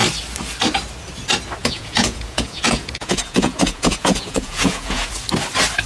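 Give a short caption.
Hand tools digging and scraping in packed earth, with loose soil being shovelled and thrown: a steady run of quick, irregular knocks and scrapes.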